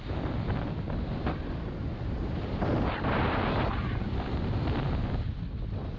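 Wind buffeting the microphone while skiing downhill, with skis hissing and scraping over the snow; the scrape swells loudest about three seconds in, as in a turn.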